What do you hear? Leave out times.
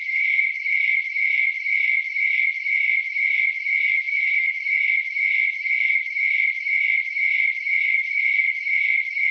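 Crickets chirping steadily in an even, rapid rhythm, with a high, narrow-pitched chirp.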